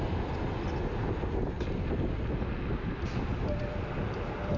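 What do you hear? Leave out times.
City street traffic heard from a riding electric scooter, with a heavy vehicle's engine running.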